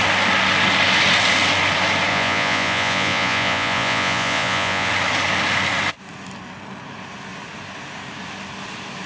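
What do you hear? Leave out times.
Claas Jaguar forage harvester and John Deere tractor running together while chopping and blowing corn silage into a wagon.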